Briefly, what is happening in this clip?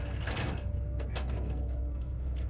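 Fishing boat's engine drones steadily with a constant hum over it, while a lobster pot comes over the rail.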